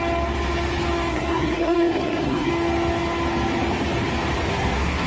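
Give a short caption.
Garib Rath Express coaches rushing past at speed, wheels clattering on the rails.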